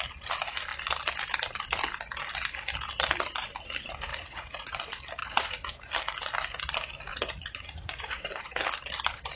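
Wind rumbling on the microphone, with dense, irregular clicking and crackling over it.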